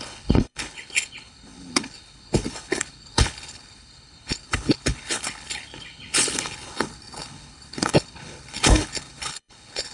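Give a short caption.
Machete blade chopping and scraping fresh cassava roots: irregular sharp knocks, some in quick pairs, with rasping scrapes as the bark is peeled away.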